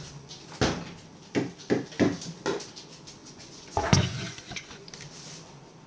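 Kitchen clatter: dishes and containers being handled, knocked and set down, several sharp knocks with the loudest about three and a half seconds in, over a low steady hum.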